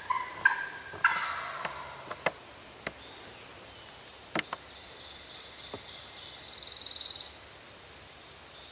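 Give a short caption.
Turkey yelps in two short series of stepped, two-pitched notes, among scattered sharp clicks.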